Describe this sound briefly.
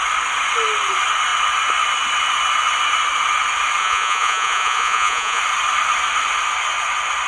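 Sound decoder of an Atlas N scale NJ Transit ALP-45DP model locomotive in electric mode playing its blower sound: a steady hissing fan noise with a faint, even whine in it.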